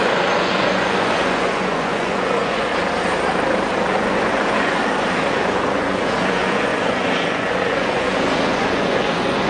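Airbus H145M helicopter hovering low with a loud, steady rotor and turbine noise.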